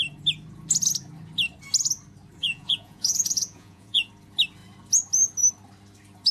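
Male kolibri ninja sunbird calling in full voice: quick clusters of high, thin chirps and twitters, each set off by a pair of short falling notes. A few brief whistled notes come near the end.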